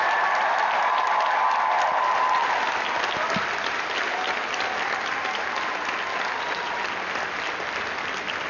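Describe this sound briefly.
Large audience applauding in an arena.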